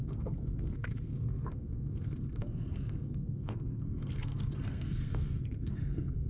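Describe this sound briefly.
Steady low rumble under scattered small clicks and rattles, as the treble hooks of a deep-diving crankbait are worked loose from a landing net.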